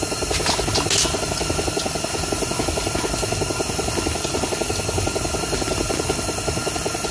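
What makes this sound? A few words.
room tone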